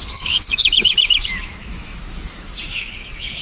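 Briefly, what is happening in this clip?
Several birds chirping and trilling in quick, overlapping calls.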